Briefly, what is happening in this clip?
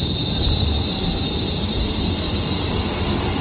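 Class 350 Desiro electric multiple unit running past along a platform.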